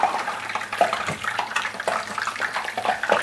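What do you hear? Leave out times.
Brussels sprouts deep-frying in oil at about 375°F in a stainless steel stockpot: a steady bubbling hiss with scattered pops and crackles.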